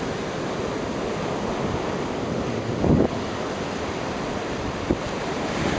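Ocean surf washing onto a sandy beach, a steady rushing wash, with wind buffeting the microphone; one short louder buffet a little past halfway.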